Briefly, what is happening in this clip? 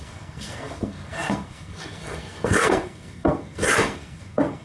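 Scrub plane cutting into a wooden board in short, quick strokes: about six separate scraping swipes at uneven intervals, taking heavy shavings off a high spot on the board's face.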